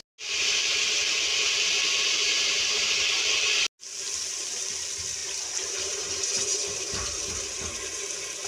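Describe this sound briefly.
Cauliflower frying in a metal pot, a steady sizzle.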